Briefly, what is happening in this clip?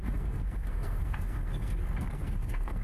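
Car cabin noise while driving: a steady low road and engine rumble, with scattered light knocks and rattles.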